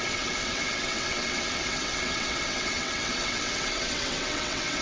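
Small CNC lathe running while turning an aluminium velocity stack: a steady hiss with a few steady high whines.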